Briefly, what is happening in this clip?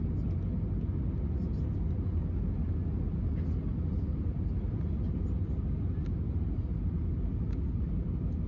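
Steady, loud low rumble of airflow and engine noise inside the cabin of an Airbus A320neo descending on approach.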